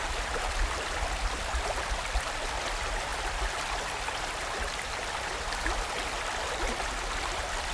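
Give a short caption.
Mountain stream flowing over rocks: a steady, even rush of water.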